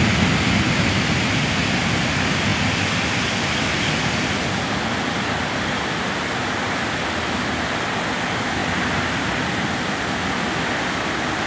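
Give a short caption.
Heavy rain falling steadily, a continuous hiss.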